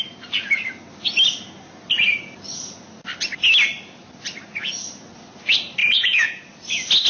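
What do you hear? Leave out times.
Sooty-headed bulbul (kutilang) singing loudly in a steady stream of short whistled phrases.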